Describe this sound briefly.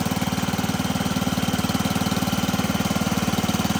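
Sears Suburban 12 garden tractor's engine idling steadily with an even, rapid exhaust beat.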